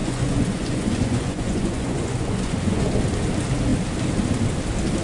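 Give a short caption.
Steady rain splashing onto standing water.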